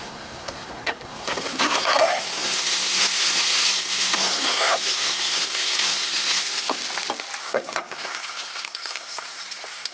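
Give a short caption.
Eggs frying in a pan, with a steady sizzle for much of the time and scattered small clicks and knocks.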